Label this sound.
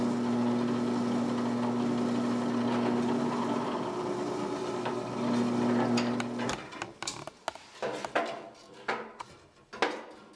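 drill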